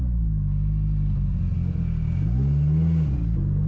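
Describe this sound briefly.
Built Mitsubishi Lancer Evolution VIII's turbocharged 4G63 four-cylinder engine, heard from inside the cabin.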